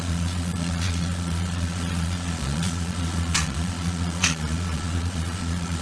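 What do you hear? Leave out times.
Steady low rumble.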